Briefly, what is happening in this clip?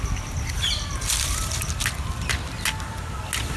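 Dry palm fronds catching fire.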